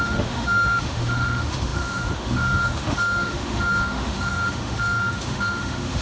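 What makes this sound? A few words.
reverse alarm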